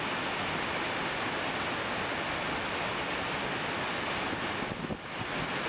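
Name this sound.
dam spillway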